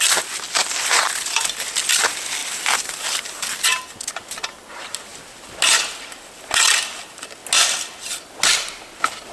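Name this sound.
snow shovel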